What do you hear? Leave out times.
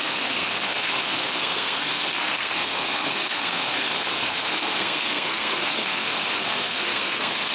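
Heavy tropical rain pouring down steadily, with runoff streaming off the roof eaves and splashing onto the ground.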